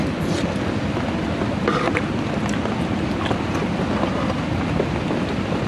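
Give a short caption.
Steady rain pattering, with scattered sharp clicks and drops over it.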